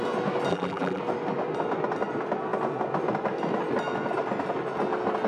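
Continuous din of a temple chariot procession: a dense crowd with rapid clattering, likely drums, and a steady held tone running through it.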